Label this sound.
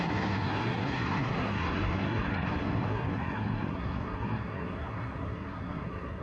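jet airliner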